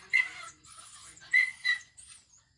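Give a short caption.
Two bouts of high-pitched yelping and squealing from a dog and a pet monkey tussling.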